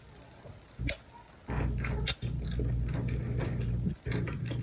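A person chewing a jelly bean, faint, with scattered small clicks and a sharper click about half a second in. A steady low hum comes in about one and a half seconds in.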